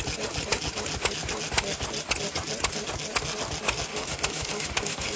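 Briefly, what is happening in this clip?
Old single-cylinder Japanese farm stationary engines (nōhatsu) running, each firing stroke a sharp regular beat.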